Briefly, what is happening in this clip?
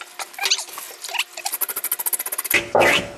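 Salmon scales being scraped off with a small metal bottle cap: a rapid run of quick scratchy strokes against the skin.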